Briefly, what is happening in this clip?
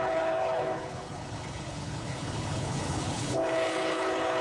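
Locomotive's Nathan K3HA three-chime air horn sounding the grade-crossing signal: long, long, short, long. The last blast drops in pitch as the lead unit passes. Between the blasts the diesel locomotives and train rumble louder as they draw near.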